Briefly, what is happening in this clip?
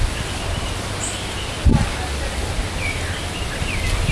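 Outdoor ambience: small birds chirping faintly over a low rumble.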